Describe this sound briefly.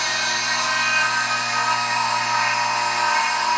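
Brushless DC motor running on its driver and speed and angle controller: a steady electric whine made of several high tones over a low hum.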